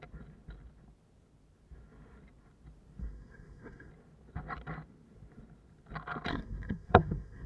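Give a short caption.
Rustling, scraping and knocking from the rider moving about on a parked scooter, close to the microphone, with no engine running.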